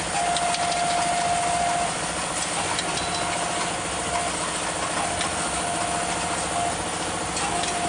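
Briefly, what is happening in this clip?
FJZ-4 vial powder filling, stoppering and capping machine running: a steady mechanical hum made of many tones, with scattered light clicks.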